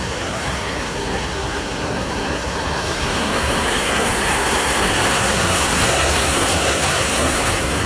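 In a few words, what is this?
rushing water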